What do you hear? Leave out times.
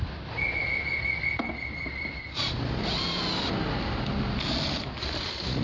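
Cordless drill boring a hole through a flat steel bar.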